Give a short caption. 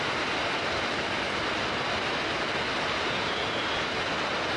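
Steady rushing of a mountain river, an even, unbroken roar of flowing water.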